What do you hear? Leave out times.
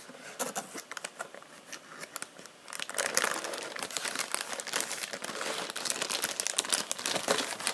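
Clear plastic bag crinkling as a wrapped figure is handled and pulled out of a cardboard box, with hands rubbing on the cardboard. It comes in several bursts with quiet pauses between.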